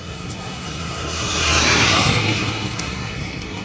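A motor vehicle passing close by on the road: its tyre and engine noise swells to a peak about halfway through, then fades, over a steady low hum.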